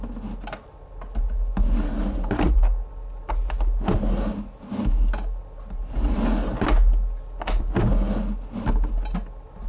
Sound effects > Objects / House appliances
A cooler opening and closing.